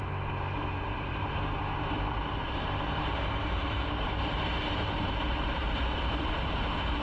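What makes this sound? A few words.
motorcycle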